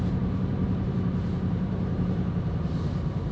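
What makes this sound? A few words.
truck engine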